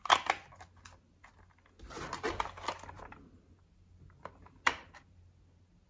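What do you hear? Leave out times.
A folded paper cassette insert rustles as it is handled, along with clear plastic cassette cases being handled.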